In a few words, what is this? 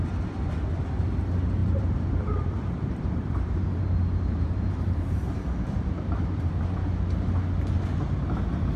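streetcar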